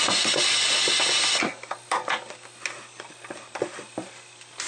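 Loud steady hissing noise through the Behringer Xenyx QX1202USB mixer's output, caused by its power jack not being fully inserted. About one and a half seconds in, a sharp click as the jack is pushed fully in, and the hiss stops at once. A few faint handling clicks follow.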